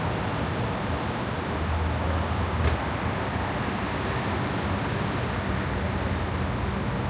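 City street traffic: a steady wash of road noise from passing vehicles, with a low engine hum swelling about two to three seconds in and a short click just after it.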